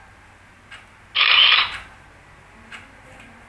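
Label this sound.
sound effect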